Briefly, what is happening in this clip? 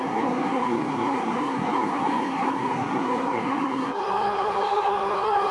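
Rescue diving vessel's engine running steadily under way, a steady drone over rushing water.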